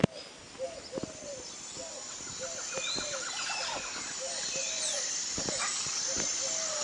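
Birds calling outdoors: short low calls repeat every second or so under higher chirps and whistles, with scattered sharp clicks and a loud click just after the start.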